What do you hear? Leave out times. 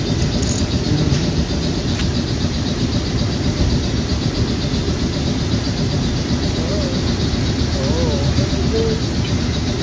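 Steady low rumble with no break.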